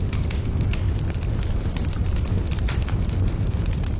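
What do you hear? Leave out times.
Wood campfire crackling: irregular sharp pops and snaps over a steady low rush of burning.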